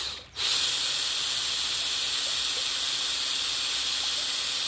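Electric drill turning a drill-powered water pump: a steady, loud hiss of water jetting out of the pump's outlet, with the drill's faint steady hum underneath. It starts with a short first burst, then runs evenly from about half a second in.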